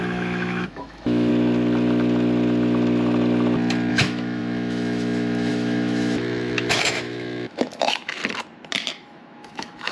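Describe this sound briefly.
Clicks and knocks of a metal portafilter being filled, tamped and handled.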